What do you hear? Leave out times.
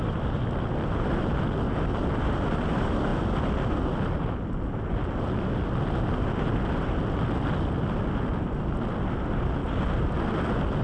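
Wind rushing over the microphone of a small camera riding on a gliding RC sailplane.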